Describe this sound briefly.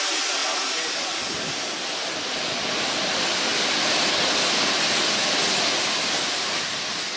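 A steam locomotive standing at a station with steam hissing loudly and steadily.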